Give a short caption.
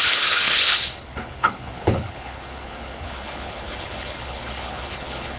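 A very fine sanding sponge rubbed by hand over a plastic helmet shell, a steady soft scrubbing that scuffs the surface ready for primer.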